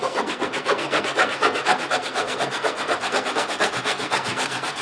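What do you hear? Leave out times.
A knife blade sawing rapidly back and forth through the hard inner core of a cricket ball.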